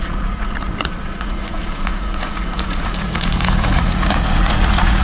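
A 30-series Toyota Prius driving across loose gravel after a hard launch, the tyres crunching and crackling over the stones above a steady low drivetrain hum. The sound grows louder from about halfway through as the car comes back toward the listener.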